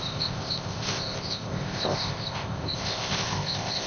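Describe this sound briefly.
Small birds chirping: short high chirps in quick groups of two or three, over a steady low hum.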